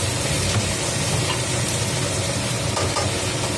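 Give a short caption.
Sliced bell peppers sizzling in a hot oiled pan with garlic and dried radish.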